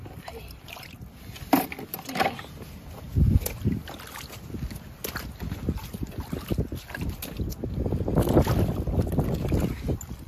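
Shallow rock-pool water sloshing and splashing as gloved hands feel under stones, with irregular knocks of rock and shell and wind rumbling on the microphone. A heavier thump comes about three and a half seconds in.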